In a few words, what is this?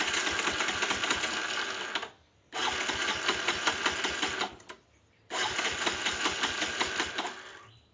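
motorcycle starter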